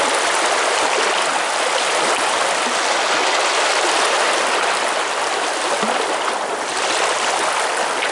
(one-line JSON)
{"title": "Russia, White Sea - White Sea, The Summer shore", "date": "2012-10-22 13:40:00", "description": "White Sea, The Summer shore: the noise of the White Sea.\nБелое море, Летний берег: шум моря.", "latitude": "64.62", "longitude": "39.35", "altitude": "1", "timezone": "Europe/Moscow"}